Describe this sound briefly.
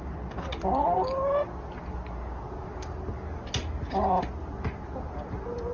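Hens chattering contentedly as they settle to roost: a few soft, drawn-out calls.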